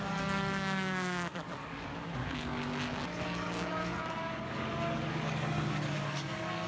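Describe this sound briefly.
Mazda SKYACTIV-D 2.2-litre turbodiesel four-cylinder in the SpeedSource Mazda prototype race car, first a low rumble as the car rolls slowly.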